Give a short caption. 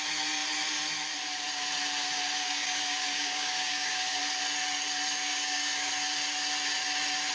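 Flexible-shaft rotary tool running steadily.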